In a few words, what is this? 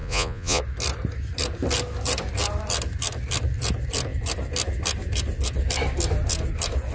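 ratchet wrench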